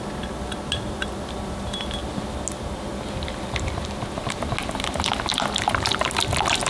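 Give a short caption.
Silicone-coated balloon whisk stirring soft cream-cheese cheesecake batter in a glass bowl.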